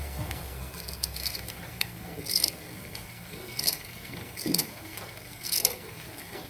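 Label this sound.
scissors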